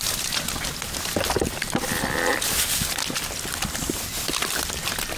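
Hands grabbing slippery fish in shallow wet mud: irregular wet slaps, squelches and crackles of dry rice straw, with the loudest slaps about one and a half to two seconds in.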